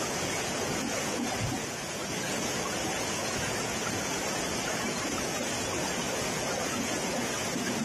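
Waterfall pouring into a rock pool: a steady noise of falling water.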